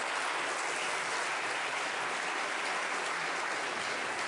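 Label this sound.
applause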